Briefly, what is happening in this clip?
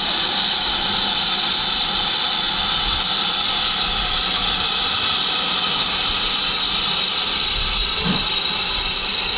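Steam engine blowing off steam.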